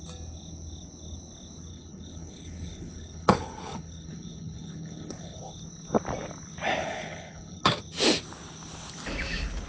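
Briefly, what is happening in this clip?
Insects calling.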